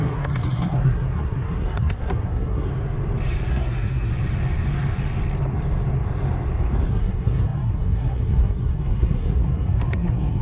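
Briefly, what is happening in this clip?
Bicycle riding on the road, with a heavy, constant rumble of wind and road noise on the helmet- or bar-mounted action-camera mic.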